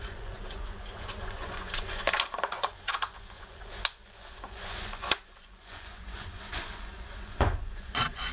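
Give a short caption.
Handling noises in a terrarium: scattered sharp clicks and knocks of a hand and feeding tool against a wooden feeding bowl, over a low steady hum.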